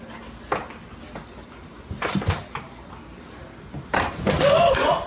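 Light clicks and rattles, then a loud animal cry about four seconds in, lasting roughly a second with a pitch that rises and falls.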